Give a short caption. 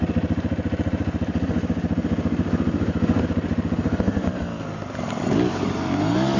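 Honda CRF230F dirt bike's single-cylinder four-stroke engine idling with a steady, even beat.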